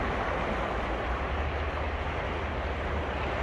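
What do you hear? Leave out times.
Ocean surf washing on a beach, a steady wash of noise, with wind rumbling on the microphone.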